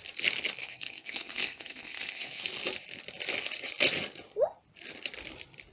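Clear plastic bag of toy parts crinkling as it is opened and handled, with a short break about four and a half seconds in.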